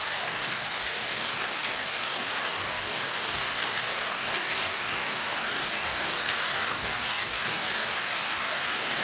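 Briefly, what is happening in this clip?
Steady rain falling, an even hiss with scattered faint ticks of drops.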